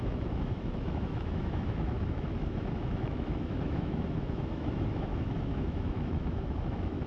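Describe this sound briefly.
Helicopter in flight: a loud, steady, low drone of rotor and engine that does not change.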